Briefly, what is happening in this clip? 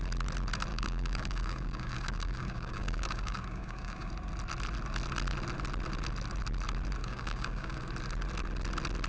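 Honda XRV750 Africa Twin V-twin engine running under way, mixed with loud, steady wind rush on the camera microphone from the motorcycle's speed.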